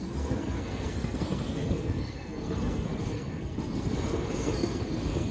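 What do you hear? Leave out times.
CSX intermodal freight train's container and trailer cars rolling past with a steady loud rumble of steel wheels on rail.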